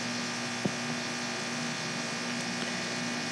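Low, steady electrical hum in the recording, with one short faint click about a second in.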